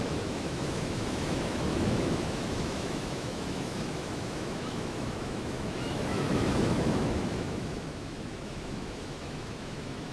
Soundscapes > Urban
AMBSea Beach with waves, birds, nearby walla, passing helicopter 6PM QCF Gulf Shores Alabama Zoom H1n
A beach in late afternoon, summer. Orange Beach, Alabama. Waves, wind, a passing helicopter. Nearby walla of adults and kids playing and swimming
wind, helicopter, beach, waves, kids-playing